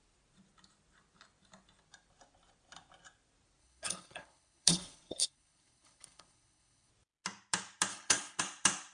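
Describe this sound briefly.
Metal parts of an antique cast-iron and aluminium cheese slicer handled and taken apart by hand.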